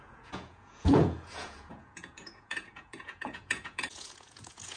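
Parts of an Elegoo resin 3D printer being handled: one loud knock about a second in, then a run of lighter clicks and knocks as the resin vat is set into place on the printer.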